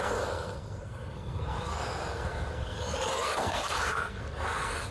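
WLToys 124019 RC buggy's brushless electric motor whining up and down in pitch as the buggy accelerates and slows on asphalt, with tyre noise. It is loudest as it passes close, right at the start and again just under three and a half seconds in.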